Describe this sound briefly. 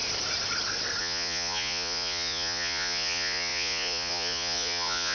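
Steady high-pitched insect chorus, crickets or similar, with scattered short bird chirps.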